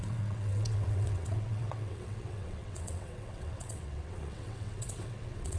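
Scattered short clicks of a computer mouse and keyboard during 3D modelling work, several in quick pairs, over a steady low hum.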